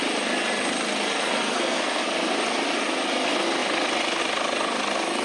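Airbus H145M helicopter hovering low, its rotor and turbines making a loud, steady rush.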